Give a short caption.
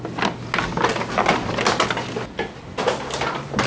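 Brown paper takeout bag being handled and crinkled: a run of irregular crackles and rustles.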